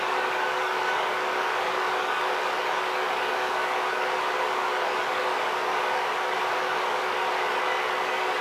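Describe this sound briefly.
A steady, even whirring hum, like a fan or machine drone, with a few faint steady tones in it and no change throughout.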